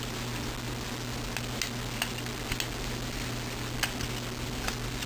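Sharp, scattered plastic clicks and ticks from a small Transformers toy trailer as its parts are rotated and tabbed into place, over a steady low hum.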